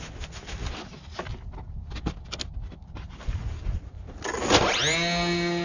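Light clicking and short scraping of hand tools at work. About four and a half seconds in, a sudden loud whoosh settles into a steady droning tone with many overtones.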